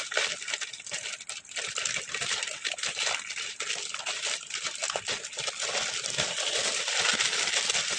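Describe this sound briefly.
Plastic courier bag and plastic wrapping crinkling and rustling as they are handled and opened.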